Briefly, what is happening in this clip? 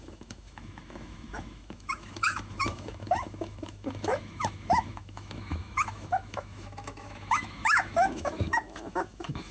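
Young Siberian husky puppies whining and squealing in short wavering bursts.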